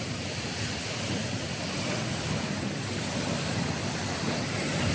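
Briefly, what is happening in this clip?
Ocean surf washing and breaking in steady surges, with wind buffeting the microphone.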